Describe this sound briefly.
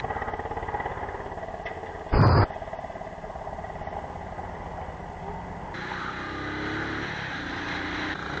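Motorcycle engine running while riding along a street, a steady drone heard from the bike.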